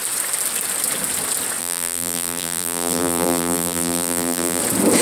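Steady rain falling in a thunderstorm, with a steady high hiss over it. From about three seconds in, a rumble of thunder builds and swells near the end.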